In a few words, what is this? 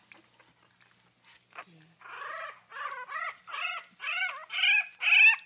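puppy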